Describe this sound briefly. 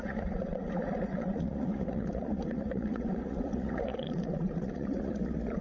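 Muffled underwater sound picked up by a submerged action camera, with water gurgling and a steady hum throughout.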